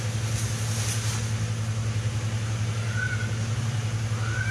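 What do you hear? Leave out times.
A steady low mechanical hum throughout.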